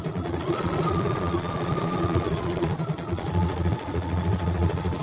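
CNY E900 computerized embroidery machine stitching a design, its needle running with a fast, even clatter. A motor whine steps up in pitch about a second in, then drops back about halfway through.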